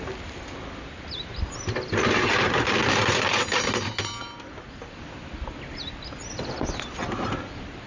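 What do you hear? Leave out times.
Captain Stag Shell Fire Pit, a stainless steel folding fire bowl, being knocked and shaken to empty its ash.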